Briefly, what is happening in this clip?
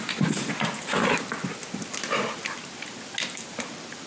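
Dog chewing and crunching small bits of food picked off the carpet, in short spells of crackly bites with pauses between.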